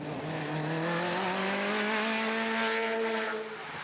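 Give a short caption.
Rally car driving past at speed, its engine note climbing steadily under acceleration.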